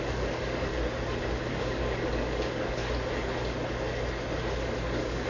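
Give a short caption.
Steady mechanical hum with a constant whooshing noise, and a few light clicks.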